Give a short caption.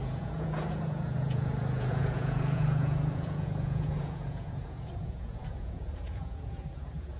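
A motor vehicle passes by.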